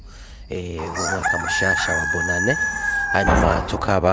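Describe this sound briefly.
A man speaking into a handheld microphone through a PA, with steady high feedback tones ringing over his voice.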